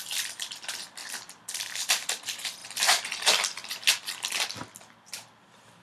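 Foil wrapper of an O-Pee-Chee Platinum hockey card pack crinkling and tearing as it is pulled open by hand, a quick run of rustles that stops near the end.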